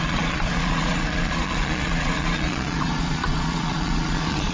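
A steady low mechanical hum, with two small clicks about half a second and three and a half seconds in.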